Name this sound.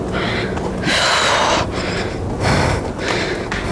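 breathing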